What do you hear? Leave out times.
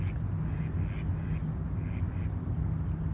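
Mallards quacking: scattered short quacks.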